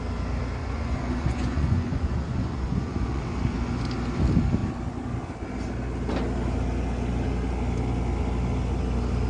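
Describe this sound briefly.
Steady mechanical hum of rooftop air-conditioning condensing units running, their fans and compressors giving a constant low drone with several steady tones, broken by a few light knocks.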